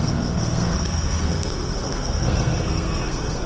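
Crickets chirring steadily in a high, pulsing trill over a low background rumble, with one sharp click near the middle.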